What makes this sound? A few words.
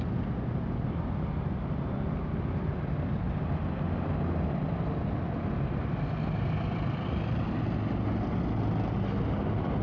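traffic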